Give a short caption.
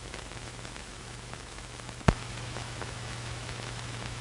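Old film soundtrack noise: a steady hiss with about a dozen sharp, irregularly spaced pops and clicks.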